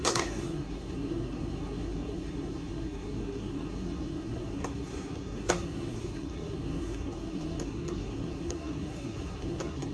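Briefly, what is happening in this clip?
Drafting rulers and set-square triangles being picked up and set down on a paper-covered drawing table.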